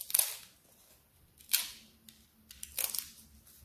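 Crisp crust of a freshly baked pinsa crackling three times as a slice is lifted and pulled apart by hand.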